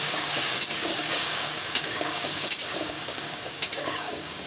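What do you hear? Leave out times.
Onion-tomato masala sizzling in a hot kadhai just after a little water has gone in, the sizzle dying down steadily.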